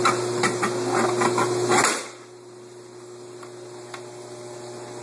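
A sign used as a cover over a hole in a hot tub's wall being handled: a run of light knocks and rattles, then a sharper knock about one and a half seconds in, after which a steady low hum stops and the sound drops to a faint hum.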